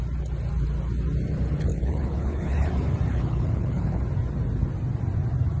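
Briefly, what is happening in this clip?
Street traffic of motor scooters riding past, a steady low noise.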